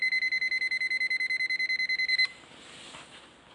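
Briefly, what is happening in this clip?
ZOYI ZT-QB9 clamp meter's non-contact voltage buzzer: two short high-pitched beeps.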